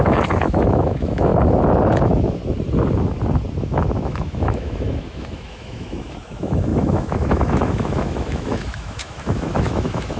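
Wind buffeting a phone's microphone: a loud, gusty low rumble that surges and eases, strongest in the first few seconds and again about seven seconds in.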